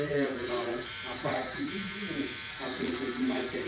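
Water-cooled rotary nail drill running steadily, its burr grinding down a thick fungal toenail, with a thin motor whine. Indistinct talking runs underneath.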